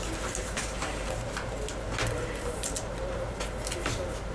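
Light clicks and rustles of trading cards being flipped through by hand, over a steady low hum.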